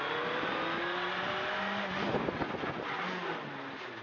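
Renault Clio N3 rally car's four-cylinder engine heard from inside the cabin under load, its pitch rising steadily for about two seconds over loud tyre and road noise, then the revs falling as it comes off the throttle in the last second or so.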